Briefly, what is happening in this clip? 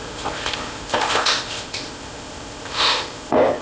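Objects being set down and handled on a wooden desk.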